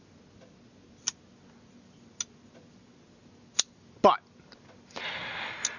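Real Steel front-flipper folding knife being flicked open and shut: a run of sharp metallic clicks about a second apart as the blade snaps past its detent, with a louder short sweep about four seconds in.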